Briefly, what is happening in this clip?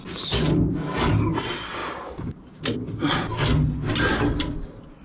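Hands working a braided hydraulic hose fitting and a large open-end wrench on a bulldozer: irregular metal clicks, scrapes and rubbing, with a few sharper knocks.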